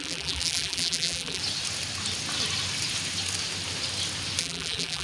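Outdoor garden ambience: a steady low background hum and hiss with a few faint dove coos.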